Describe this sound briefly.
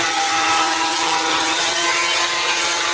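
Electric hand planer running at speed on a sliding wooden carriage.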